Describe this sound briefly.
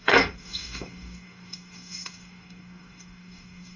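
Small parts of a cast-iron hand coffee grinder being handled and fitted.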